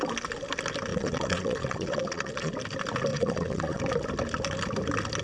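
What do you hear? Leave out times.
Underwater sound heard through the camera.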